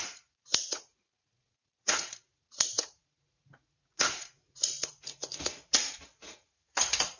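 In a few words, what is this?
desoldering pump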